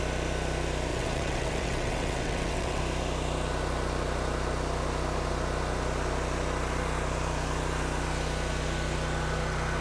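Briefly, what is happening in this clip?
Honda-powered Black Max 7000-watt portable generator engine running at a steady speed just after starting, an even, unchanging engine drone.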